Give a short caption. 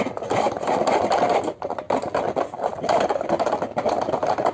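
Plastic toy car pushed back and forth by hand across a hard floor, its wheels scraping and rattling.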